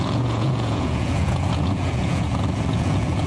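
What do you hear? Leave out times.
Race car engines running at a street drag race.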